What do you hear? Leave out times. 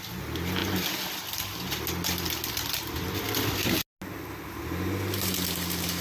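Wind buffeting the microphone in uneven gusts, a low rumble with crackling rustle over it.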